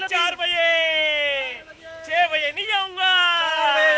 Main Bazar Rd, Aram Bagh, Ratan Lal Market, Kaseru Walan, Paharganj, New Delhi, Delhi, Inde - New Deli - Pahar Ganj - le vendeur de Litchees
New Deli - Pahar Ganj - le vendeur de Litchees